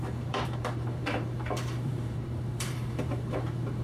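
Body pins being pulled from an RC monster truck's body posts: several small, sharp clicks at irregular intervals, over a low steady hum.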